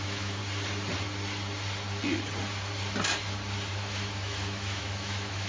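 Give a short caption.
Commercial espresso machine's pump humming steadily while a shot extracts into a glass.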